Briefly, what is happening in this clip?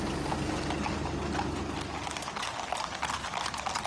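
Hooves of a feathered cob pulling a cart, clip-clopping steadily on a tarmac road.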